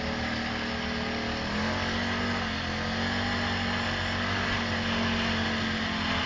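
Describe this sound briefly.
ATV engine running under constantly changing throttle.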